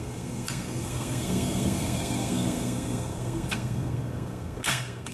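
Power wheelchair drive motors on a test bench whirring under remote control, their whine rising in pitch and then falling back over a couple of seconds above a steady low hum. Two light clicks, one about half a second in and one near the end.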